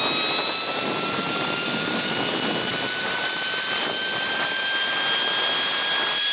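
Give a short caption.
Zip-line trolley pulleys running along the steel cable, making a high whine with several overtones.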